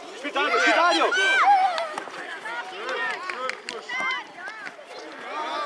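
Many overlapping short, high-pitched shouts and calls from young children playing football, mixed with lower adult voices calling from the sideline, and a few short sharp knocks.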